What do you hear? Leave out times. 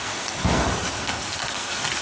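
Multi-colour falls ground firework burning.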